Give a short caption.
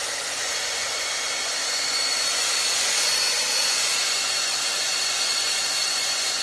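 Hair dryer switched on and blowing steadily: a loud rush of air with a thin high whistle over it, swelling and easing a little as it is moved about.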